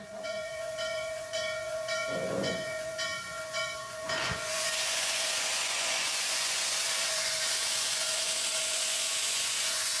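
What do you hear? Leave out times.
Norfolk & Western J Class 611 steam locomotive venting steam at the cylinders.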